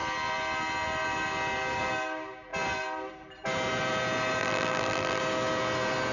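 Diesel locomotive's air horn sounding the grade-crossing pattern as the train approaches: a long blast that breaks off about two seconds in, a short blast, then another long blast held from about three and a half seconds in.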